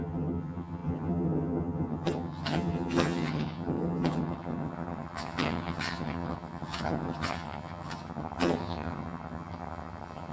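Rattan swords striking shields and armour in armoured sword sparring: about a dozen sharp, irregular knocks that begin about two seconds in and stop near the end, over a low rumble of wind on the microphone.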